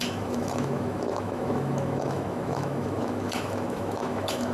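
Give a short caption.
Close-up eating sounds: chewing and biting on Korean fried chicken, with frequent sharp wet mouth clicks and smacks.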